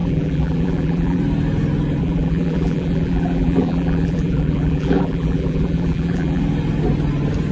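Steady low background hum, with a couple of faint short sounds about four and five seconds in.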